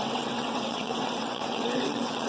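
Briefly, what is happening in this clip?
Steady rushing and trickling of aquarium water running through a hang-on breeder box and the tank's filtration, with a low steady hum beneath it.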